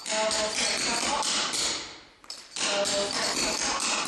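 Clogging shoe taps striking a wooden floor in a single Burton step (double step, pop, step). There are two quick runs of sharp taps, each about two seconds long, with a short pause between.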